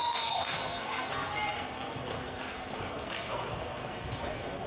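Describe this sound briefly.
Volleyball play in a gym hall: ball contacts and sneaker sounds ring out against the crowd's shouting voices.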